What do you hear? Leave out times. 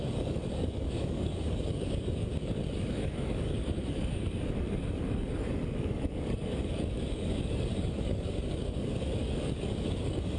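Car driving along a road: a steady low rumble of road and wind noise.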